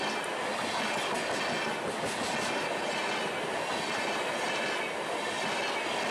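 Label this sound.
train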